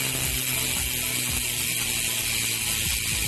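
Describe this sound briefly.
Freehub of an ECC Race N85 carbon road-bike rear wheel ticking as the wheel coasts: a dense, shrill, trebly rattle of rapid pawl clicks.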